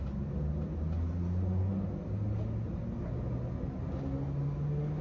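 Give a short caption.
Enoden electric train pulling away.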